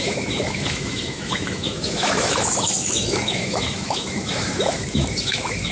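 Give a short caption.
Water sloshing and trickling as people wade and grope for fish by hand, with a few small splashes and a faint steady high whine behind.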